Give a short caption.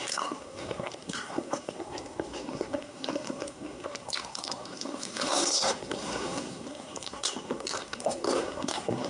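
Close-miked eating sounds: chewing and biting of braised pork and rice eaten by hand, in irregular moist clicks.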